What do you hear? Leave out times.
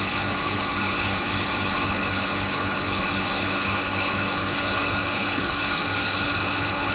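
Punjab Engineering double-chamber maize grinder running steadily, grinding corn kernels: a steady high whine over an even low hum.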